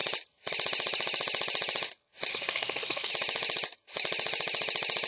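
Bravo RDW airsoft electric rifle with a Systema motor and mosfet firing full-auto in long bursts, about a second and a half each, with short pauses between.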